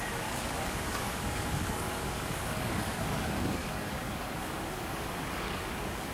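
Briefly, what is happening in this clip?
Busy city street traffic: cars passing and idling in slow, heavy traffic, a steady dense wash of engine and road noise.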